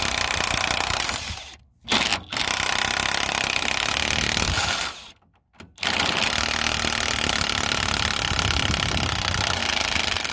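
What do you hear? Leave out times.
DeWalt 20V cordless impact wrench with a 15 mm socket hammering on a rusty front track bar bolt to break it loose. It runs in three long bursts with short pauses between them.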